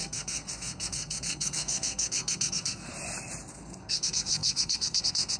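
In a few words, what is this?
marker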